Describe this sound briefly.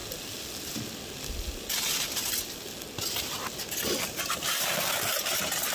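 Stew simmering and sizzling in a cast iron pot over a campfire, with scattered pops and crackles.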